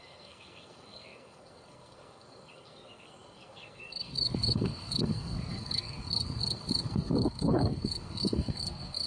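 Male European field cricket (Gryllus campestris) singing: a loud, high-pitched chirp repeated about three to four times a second. It is made by rubbing the forewings together, and it starts about four seconds in, over irregular low thumps.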